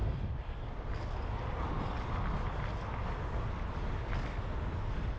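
Wind buffeting the microphone of a camera on a moving road bike, over a steady hiss of tyres on a wet road.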